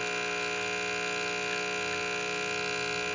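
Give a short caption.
The pump of a 1990 Caffeitaliano (Technosystems) pod espresso machine running with a steady hum, pushing hot water through an espresso pod while brewing a shot.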